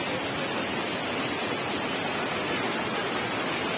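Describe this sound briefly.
A rain-swollen mountain stream in flood, its muddy water rushing over and between boulders: a steady, unbroken noise of fast water.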